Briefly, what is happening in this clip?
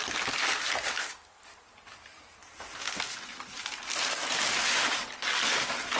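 Paper or plastic wrapping crinkling and rustling as it is handled, in irregular bursts with short pauses.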